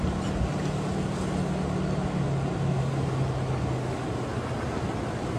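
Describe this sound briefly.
Rushing floodwater of a flash flood sweeping down a wadi, a loud steady wash of noise.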